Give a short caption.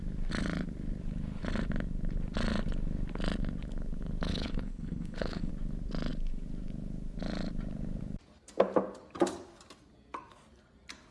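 Cat purring steadily while being stroked, the rumble pulsing evenly with its breathing.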